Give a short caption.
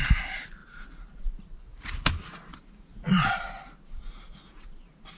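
A boulderer breathing hard through a hard sequence of moves.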